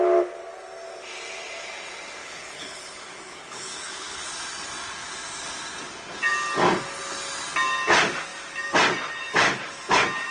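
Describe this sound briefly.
Sierra Railway No. 28, a Baldwin 2-8-0 steam locomotive, sounds one long whistle blast.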